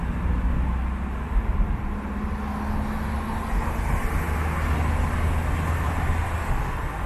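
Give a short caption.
Wet-road traffic heard from a moving vehicle.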